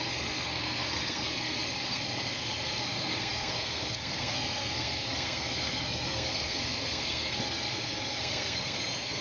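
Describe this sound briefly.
Band sawmill running, its vertical band saw blade cutting along a teak log.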